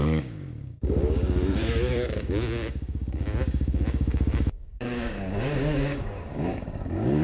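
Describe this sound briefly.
Motorcycle engines revving, the pitch rising and falling repeatedly.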